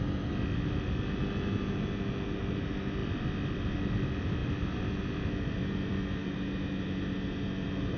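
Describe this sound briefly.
Honda CBR250R's single-cylinder engine running at a steady cruise, a continuous drone with only slight changes in pitch.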